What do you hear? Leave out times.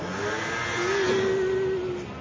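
A car passing on the street.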